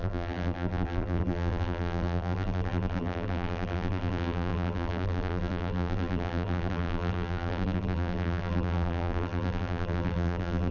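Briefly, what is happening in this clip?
1967 Evinrude Fastwin 18 hp two-cylinder two-stroke outboard motor running steadily at speed, pushing a small aluminum boat into the wind. Wind buffets the microphone throughout.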